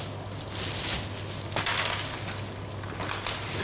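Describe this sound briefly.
Rustling and handling noise from a person's plastic apron and sleeves while holding a kitten.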